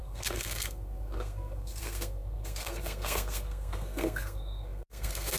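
Crispy KFC fried chicken coating crunching in a string of short crackles as it is chewed and pulled apart. The sound drops out for an instant about four and a half seconds in.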